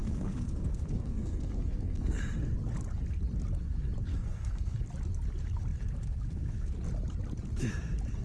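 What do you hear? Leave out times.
Loud, steady low rumble of water moving and wind buffeting the camera microphone as the angler moves over shallow lake water.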